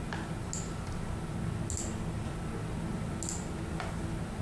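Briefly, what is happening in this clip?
Computer mouse button clicking.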